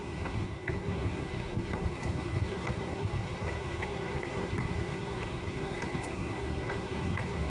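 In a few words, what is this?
tapping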